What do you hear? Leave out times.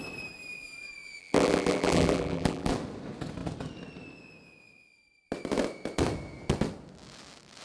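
Fireworks.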